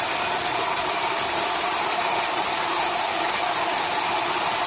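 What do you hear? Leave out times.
Horizontal band sawmill running and cutting through a large log: a steady mechanical hum from the motor and the blade, with the hiss of sawing and a few constant tones.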